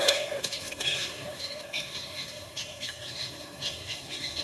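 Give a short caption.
Baby macaque calling.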